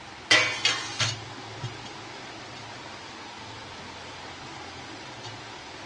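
Onions, tomato and garlic being washed by hand in a bowl of water and set on a steel plate: a few short splashes and knocks about half a second in. A steady low hum runs underneath.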